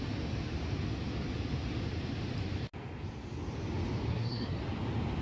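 Steady rushing roar of Niagara Falls, the water crashing down heavily, broken by a momentary dropout in the sound about three seconds in.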